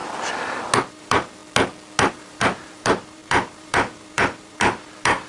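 Hammer blows on a steel socket used as a drift, driving the old bearing out of a 1988 Honda CBR1000F's aluminium rear sprocket carrier. About eleven even strikes, a little over two a second, starting about half a second in.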